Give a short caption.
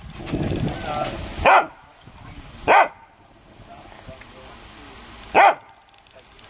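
English springer spaniel barking for attention.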